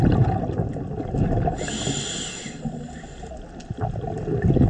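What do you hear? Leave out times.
Scuba diver breathing through a regulator underwater.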